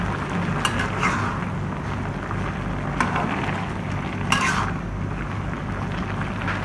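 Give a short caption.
Pork and vegetables for pinakbet sizzling in a metal pan while a metal spatula stirs them.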